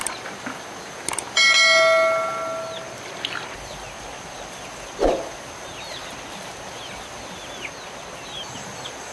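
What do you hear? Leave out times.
Forest ambience with a steady high insect hum and faint bird chirps.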